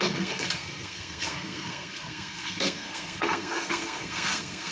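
A metal spatula clinking and scraping on a frying pan while an egg-coated chapati is folded over, with a faint sizzle of frying underneath. A few sharp clinks stand out, the loudest just after the start and two more a little past halfway.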